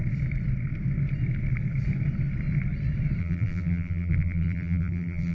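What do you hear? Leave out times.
Steady rumble of wind on the microphone and ride noise from a camera moving fast along the riverside path, with faint rattles and clicks over it.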